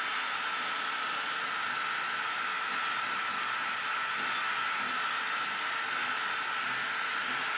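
Electric drill spinning a wire cup brush against the rusted sheet-steel edge of a refrigerator cabinet, stripping off the rust before painting: a steady high motor whine over a continuous scraping hiss.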